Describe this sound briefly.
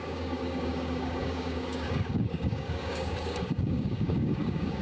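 Heavy diesel engine of a working JCB hydraulic excavator running steadily.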